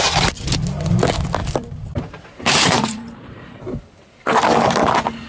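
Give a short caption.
Things being crushed under a car tyre on asphalt, among them a plastic game controller: a quick run of sharp cracks and snaps.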